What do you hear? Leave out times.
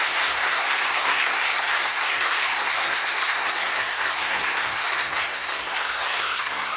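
Church congregation applauding loudly.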